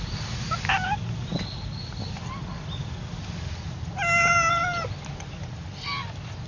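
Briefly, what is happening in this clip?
Stray cats meowing: about nine separate short meows spread out, some bending up or down in pitch, over a steady low rumble.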